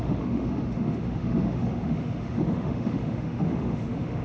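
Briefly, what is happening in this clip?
Seoul Subway Line 1 electric train running at speed, heard from inside the carriage: a steady rumble of wheels on rail with a constant low hum underneath.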